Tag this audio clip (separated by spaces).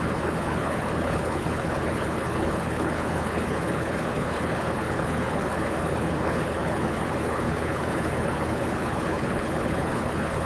air-conditioning ambiance ambience ambient atmosphere background buzz drone fan hum machine noise vent